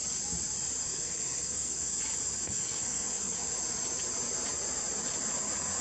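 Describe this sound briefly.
Steady high-pitched insect chorus, crickets or cicadas, droning without a break.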